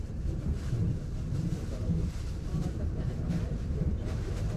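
A Talgo passenger train running along the line, heard from inside the carriage: a steady low rumble of wheels on rail, with a few faint clicks.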